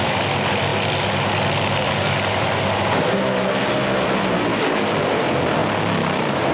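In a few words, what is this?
dragster engine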